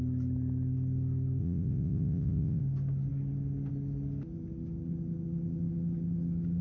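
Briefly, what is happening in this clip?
Airliner cabin drone heard from a window seat beside a COMAC C919's CFM LEAP-1C engine as the engine is being started.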